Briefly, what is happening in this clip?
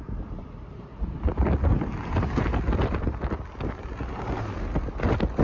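Wind buffeting the microphone in uneven gusts from a moving car, over a rumble of tyre and road noise.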